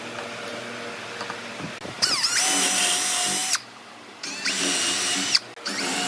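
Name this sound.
power drill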